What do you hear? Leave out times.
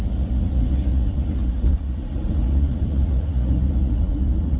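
A car driving at a steady pace: a continuous low rumble of road and engine noise.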